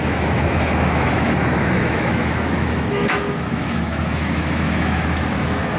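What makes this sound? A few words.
traffic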